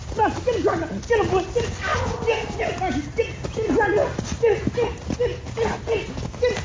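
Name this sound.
dog and man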